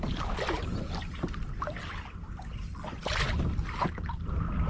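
Water lapping and splashing lightly against a moving Old Town kayak's hull, with a few small knocks and some wind on the microphone.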